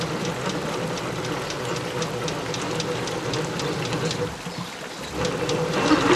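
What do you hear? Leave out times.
Motor of a 1/10 scale Traxxas TRX-4 RC crawler (Hobbywing AXE R2 brushless) running as the truck drives over rough ground: a faint steady whine with many small clicks from tyres on rock and gravel.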